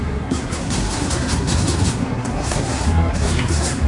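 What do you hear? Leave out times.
Charcoal stick scratching and rubbing across drawing paper in quick, repeated hatching and shading strokes.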